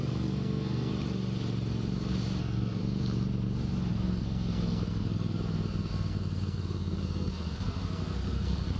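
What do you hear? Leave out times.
Motorcycle engine running at low speed through city traffic.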